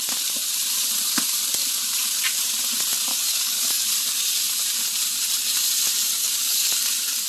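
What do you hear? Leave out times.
Chicken wings sizzling on a hot barbecue grill grate. It is a steady high hiss with small pops and crackles scattered through it.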